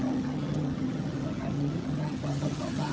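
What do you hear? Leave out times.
A motor vehicle engine running close by with a steady low hum.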